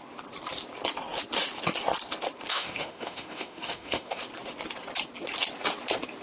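A person chewing a mouthful of thin-crust pizza close to the microphone: a run of irregular, quick clicking mouth sounds.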